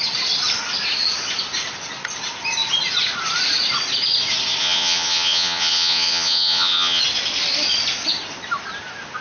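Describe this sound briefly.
A chorus of small songbirds chirping and twittering, coming and going in busy bursts.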